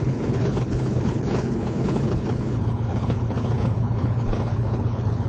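Zodiac 601 light sport aircraft's engine and propeller running steadily at low power as the plane rolls along the runway and taxiway after landing, heard from inside the cockpit.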